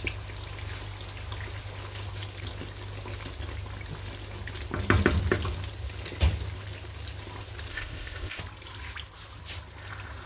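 Thick, oily shito chili sauce bubbling and popping in a pan at a hard boil, over a steady low hum. A wooden spatula stirs through it about halfway, the loudest part.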